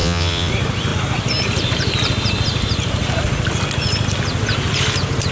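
Steady low rumble with light sloshing of water as men wade and handle a net, and a few short high chirps.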